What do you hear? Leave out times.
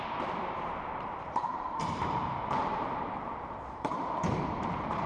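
Racquetball rally on an enclosed court: the ball cracks off the racquets and the walls in a string of sharp, echoing hits, about ten in all.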